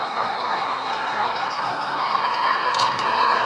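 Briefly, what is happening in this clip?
ESU LokSound decoder in a Bachmann OO-gauge Class 40 model diesel, playing the English Electric locomotive's engine sound with a high turbocharger whistle through its two 27 mm bass speakers.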